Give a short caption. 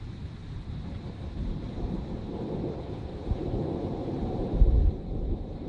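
Thunder rumbling over steady rain.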